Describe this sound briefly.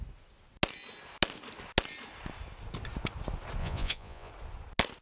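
Close-range shots from a 9 mm Glock 34 pistol, fired in strings.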